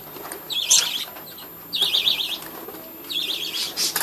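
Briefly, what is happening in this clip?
A flock of budgerigars chattering in repeated short bursts of fast, warbling twitter, with wing flutters as birds fly about the aviary. A few sharp clicks come through, from the wire mesh being handled.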